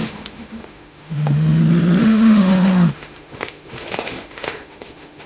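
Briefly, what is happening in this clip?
Tabby cat growling low over a plastic bag of minced meat held in its mouth, guarding its food.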